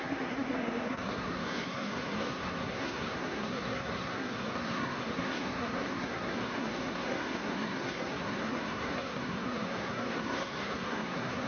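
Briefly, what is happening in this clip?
Ring spinning frames with compact spinning suction attachments running: a loud, steady hiss of many spindles with a steady hum underneath.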